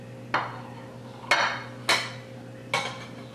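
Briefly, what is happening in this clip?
Ceramic plates and a metal cake server clinking and knocking against each other and a stone countertop.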